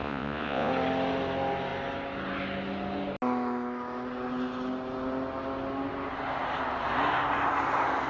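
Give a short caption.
Several cars driving hard through a track corner, their engines held at high, steady revs, with the pitch sliding down as one passes.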